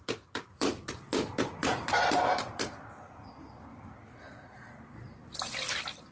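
Hands patting and pressing a piece of bread dough in a floured metal basin: a quick run of about nine sharp pats in the first half, then a short scuffing stretch. A brief hiss follows near the end as a small metal bowl is worked over the basin.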